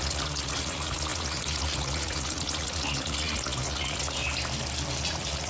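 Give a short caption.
Chicken karhai curry bubbling and sizzling in its oil in a pot over high heat, a dense crackle of small pops over a steady low hum.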